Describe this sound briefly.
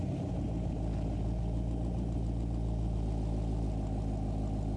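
Chevrolet Corvette C6 Z06's 7.0-litre LS7 V8 idling steadily just after start-up, a deep note heard at the tailpipes of a Borla S-Type exhaust with X-pipe.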